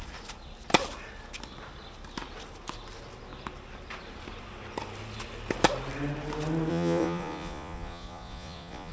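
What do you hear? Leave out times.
Tennis balls struck by racquets and bouncing on a clay court during a warm-up rally.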